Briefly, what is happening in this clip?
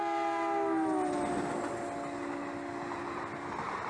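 WDM-3A diesel locomotive, with its ALCO 16-cylinder engine, approaching at speed with its engine loud.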